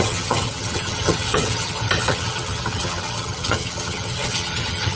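Wooden spatula stirring a sizzling tomato and spice mixture in a non-stick frying pan, with a light frying hiss and about ten short knocks and scrapes of the spatula against the pan.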